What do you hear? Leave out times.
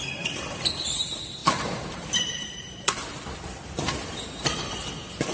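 Badminton rackets striking a shuttlecock during a fast rally.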